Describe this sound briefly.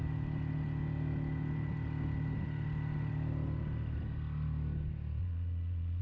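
Honda 4 hp four-stroke outboard motor running steadily at speed, driving a small inflatable boat.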